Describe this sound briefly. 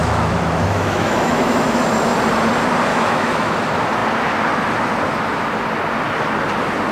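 Road traffic noise.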